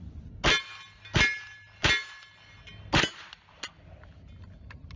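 Four gunshots from a 9mm AR-9 carbine, fired singly at an uneven pace, roughly a second apart. A thin metallic ring lingers for about a second after the first shot.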